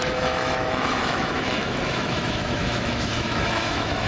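Autogyro's engine and pusher propeller running steadily at display power as it flies past.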